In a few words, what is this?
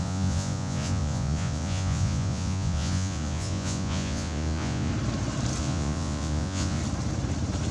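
vehicle engine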